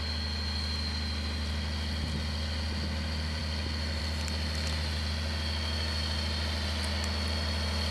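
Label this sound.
diesel truck engine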